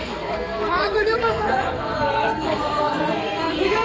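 Several people talking at once around a seated gathering: overlapping chatter, with no one voice standing out.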